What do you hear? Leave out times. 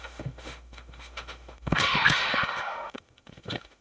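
Hands handling trim and wiring, making scattered clicks and rustles.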